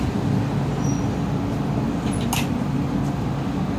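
Steady low hum from a stationary JR West 221 series electric train standing at the platform, its onboard equipment running, with one sharp click about two and a half seconds in.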